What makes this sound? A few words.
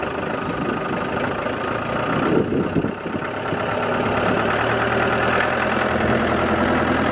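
backhoe engine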